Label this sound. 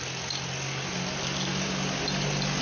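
engine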